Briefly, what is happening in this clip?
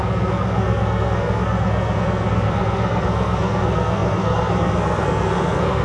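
CrossCountry High Speed Train.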